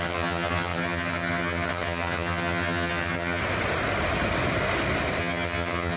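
Steady rush of white water from the Lachine Rapids of the St. Lawrence River.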